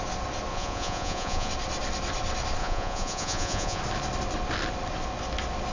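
Soft pastel stick scratching back and forth on drawing paper in short repeated strokes, laying in yellow-gold colour, with a quicker run of strokes about three seconds in.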